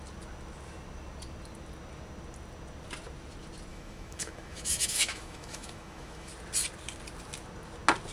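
A knife trimming a raw chicken thigh over a foam tray: scattered sharp clicks and wet scrapes, with a short hissing scrape about five seconds in.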